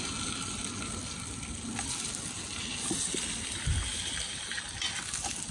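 Floured lamb shanks sizzling faintly in hot oil in a cast-iron camp oven. The metal tongs knock against the pot about three and a half seconds in, with a sharp click about a second later.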